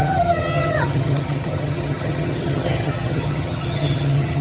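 A cat's drawn-out meow, falling in pitch and ending about a second in, over a steady low rumble.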